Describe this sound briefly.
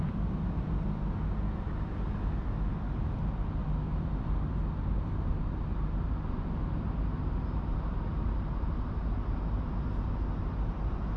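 Steady low urban background rumble with a constant hum.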